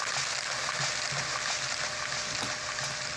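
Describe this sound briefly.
Raw, unprocessed field recording from a skate-park session played back dry: a gritty crackling texture with scattered small clicks that slowly dies down.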